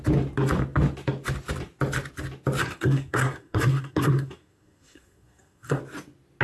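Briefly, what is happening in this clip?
Kitchen knife chopping a red bell pepper on a wooden cutting board.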